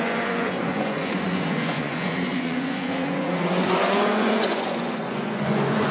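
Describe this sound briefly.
Lancia Delta HF Integrale EVO Proto's 500 hp turbocharged 2.0-litre four-cylinder engine driven hard, its pitch climbing through each gear and dropping at quick sequential-gearbox shifts, again and again.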